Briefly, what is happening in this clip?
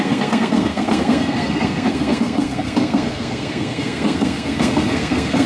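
Wheels of a long freight train's container wagons clattering over rail joints as they pass: sharp knocks in regular repeating groups over a steady rolling rumble.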